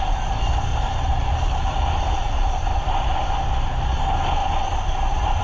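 Off-road 4x4 driving steadily on a gravel dirt road, heard from a camera on its hood: a continuous low rumble of engine, tyres on gravel and wind on the microphone, with no change in pace.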